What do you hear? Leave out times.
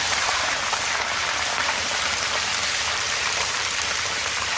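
Battered half chicken deep-frying in a pot of hot oil: a steady crackling sizzle.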